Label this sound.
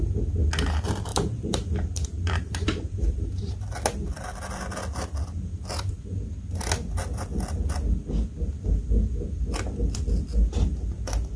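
craft knife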